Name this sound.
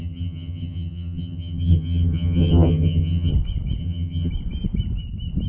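bird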